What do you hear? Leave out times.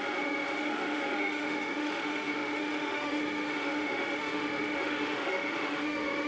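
Electric meat grinder running steadily under load as it forces meat through the mincing plate.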